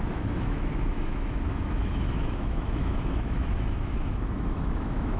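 Kawasaki KLR 650's fuel-injected single-cylinder engine running steadily as the motorcycle is ridden, with a heavy low wind rumble on the microphone.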